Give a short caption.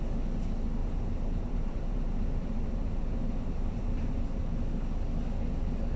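Steady drone of a MAN A22 single-deck bus's diesel engine heard from inside the cabin near the front door, unchanging throughout.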